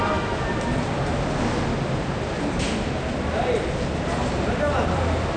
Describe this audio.
Walla from a Medellin's metro station in a calm day Stereo. Recorded with Zoom H3-VR.